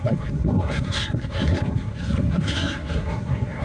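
A flock of gulls calling, with short squawks and a couple of sharper, high cries about a second in and near the end, over people's voices chattering.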